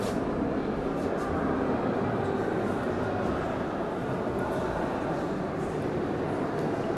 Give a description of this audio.
opening of an art exhibition, walk through huge open empty space with few wall barriers